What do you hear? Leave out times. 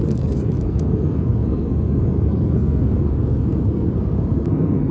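Steady low rush of cabin noise inside an Airbus A320 in cruise, from the engines and the air streaming past the fuselage.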